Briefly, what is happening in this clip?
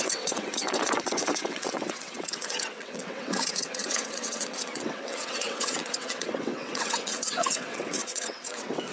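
Irregular metallic clicks and clinks of a hand wrench turning nuts and bolts on a steel air-conditioner wall bracket as it is tightened up.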